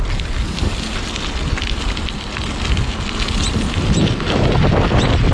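Wind buffeting the microphone of a camera on a moving bicycle: a steady low rumble that starts suddenly and grows louder near the end.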